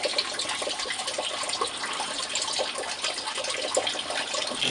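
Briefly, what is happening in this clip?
A thin stream of water trickling and splashing from a wooden trough into a log channel, steady throughout.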